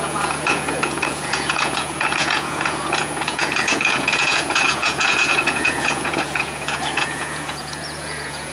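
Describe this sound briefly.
Metallic clattering and clanking from a slow-moving passenger train's coaches over the rails and points.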